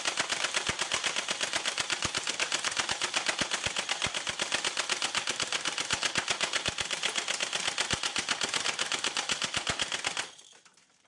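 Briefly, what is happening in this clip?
Homemade airsoft turret built around an electric G36 gearbox, firing 6 mm BBs on full auto.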